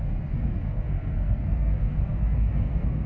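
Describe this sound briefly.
Steady low mechanical rumble with a faint constant hum, mixed with wind buffeting the microphone.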